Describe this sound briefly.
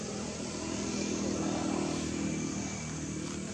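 A motor vehicle's engine passing by.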